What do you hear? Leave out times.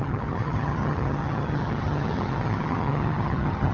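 City street traffic.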